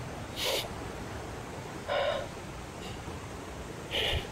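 A man breathing hard while hiking, three audible breaths about a second and a half apart: he is winded from the climb.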